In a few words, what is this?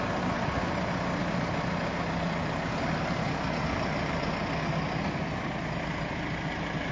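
tractor engine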